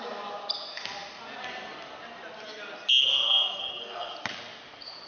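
Futsal ball knocking on a wooden gym floor a few times, with players' voices echoing in the hall and a short high-pitched squeal, the loudest sound, about three seconds in.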